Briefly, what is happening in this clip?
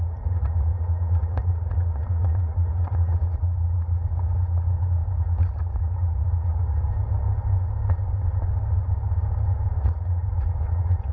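Steady low rumble of wind and riding vibration on a handlebar-mounted GoPro Hero 4 as a bicycle rolls along a paved path and onto a wooden boardwalk, with faint light clicks scattered through it.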